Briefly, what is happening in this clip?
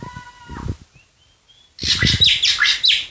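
Caged drongo (srigunting) calling: soft rising-and-falling whistles.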